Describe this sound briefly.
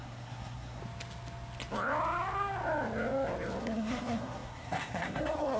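An 8-week-old F3B Savannah kitten growling with a feather wand toy in its mouth.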